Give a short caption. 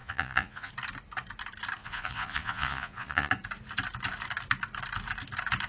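Fantech Maxfit61 (MK-857) 60% mechanical keyboard with Outemu Red linear switches being typed on quickly and continuously, making a dense stream of keystroke clacks.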